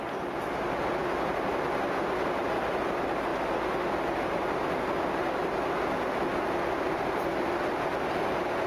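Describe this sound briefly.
Steady rushing cabin noise of a jet airliner in cruise flight, from the engines and the airflow.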